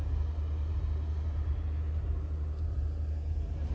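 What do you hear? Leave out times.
A ferry under way on open water: a steady low engine rumble with wind rushing over the microphone.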